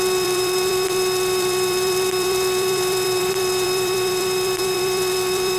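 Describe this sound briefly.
Steady electrical hum on the aircraft's intercom audio.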